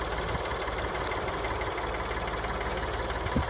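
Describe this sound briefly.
Ford 4600 tractor's three-cylinder engine running steadily while the tractor is driven.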